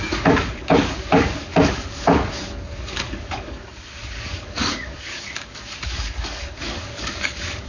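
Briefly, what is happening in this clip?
Hand-tool work on bare ground.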